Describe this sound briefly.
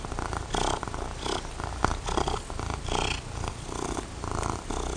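Domestic cat purring close up in repeated pulses.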